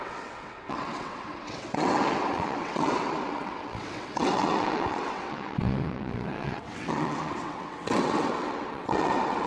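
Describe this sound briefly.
Tennis balls struck with rackets in a volley rally.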